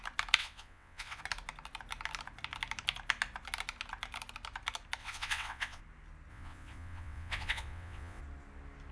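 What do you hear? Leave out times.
Fast typing on an Idobao ID80 mechanical keyboard with Zeal Turquoise Tealio 65g linear switches, lubed with Krytox 205g0, under SA-profile ABS keycaps: a dense, continuous stream of keystroke clacks.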